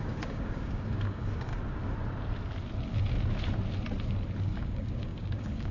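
Steady wind noise on the microphone of a bicycle being ridden along a road: a low rumble with a fainter hiss above, swelling and easing slightly.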